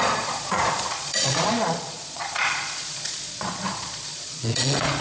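Macaroni frying in oil in a pan, sizzling as a metal spoon stirs and scrapes it. A few sharp clinks of the spoon against the pan stand out, the loudest about one and a half seconds in and about four and a half seconds in.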